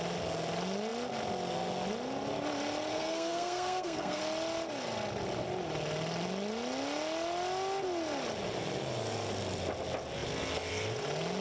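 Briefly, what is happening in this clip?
Demolition derby car's engine blaring through open exhaust stacks, revving up and falling back again and again.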